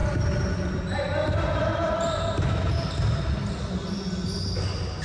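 Basketballs bouncing on a hardwood gym floor in repeated dull thumps, with sneakers squeaking and players' voices echoing in the large hall.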